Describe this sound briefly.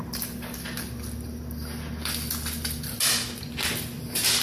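Paper bag crinkling and rustling as handfuls of French fries are grabbed off it, mixed with chewing, over a steady low hum.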